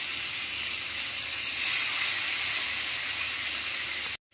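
Butter sizzling on a flat tawa griddle around skewers of marinated paneer tikka, frying over a medium flame: a steady hiss that cuts off abruptly near the end.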